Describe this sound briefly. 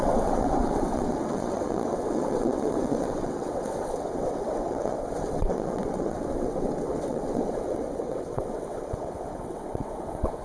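Steady rush of a mountain stream and waterfall.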